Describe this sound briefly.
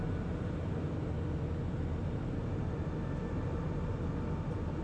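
Cabin noise inside a jet airliner in flight: the engines and the rushing air make a steady, low drone that stays even throughout.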